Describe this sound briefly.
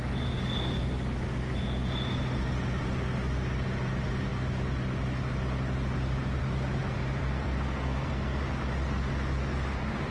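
Steady road and engine noise heard from inside a car's cabin, cruising at highway speed through a tunnel, with a strong low hum.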